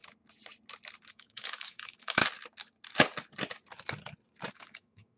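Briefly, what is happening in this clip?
Foil wrapper of a football card pack being handled and torn open.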